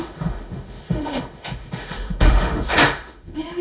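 A heavy thump about two and a half seconds in, followed by a short rustling swish, under brief low voices.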